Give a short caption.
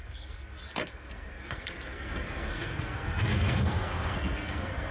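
A few sharp plastic clicks as wiring harness connectors are worked loose in a Land Rover Discovery 3 engine bay.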